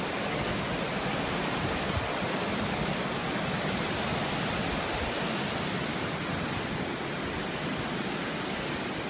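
Steady rushing wash of ocean surf breaking on the beach below the cliffs, heard as a continuous even hiss with no separate waves standing out.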